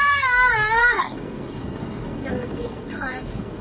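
A young girl's voice belting one long, high, wavering sung note for about a second at the top of her lungs, then dropping to a few faint short vocal sounds. Low car road noise runs underneath.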